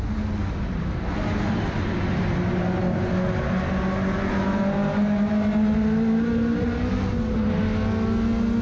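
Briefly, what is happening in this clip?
Racing sedan's engine heard from inside the cockpit under hard driving. Its pitch climbs and drops with shifts and corners.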